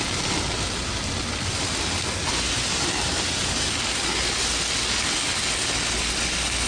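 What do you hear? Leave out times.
Marinated blacktip shark steaks sizzling on a gas grill.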